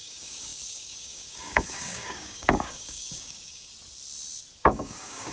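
Rough-sawn hardwood board knocking against the stacked joists three times as it is lifted and slid across them, the last knock the loudest. Insects buzz steadily behind.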